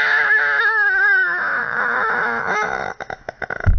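A long, wavering baby-like wail, as of a giant baby falling, held for about three seconds and then breaking up into short sobs. A heavy, deep thud lands just at the end.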